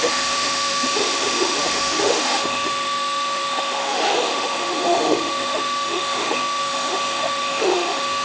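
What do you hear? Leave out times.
Outdoor evening ambience sped up twenty-fold: a steady high hum under a jumble of short, squeaky chirps and pitch glides.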